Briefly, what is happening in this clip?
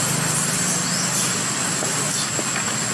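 Outdoor ambience: a steady high-pitched insect drone over a low hum.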